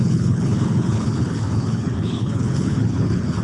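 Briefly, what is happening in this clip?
A steady low hum of a running engine or motor.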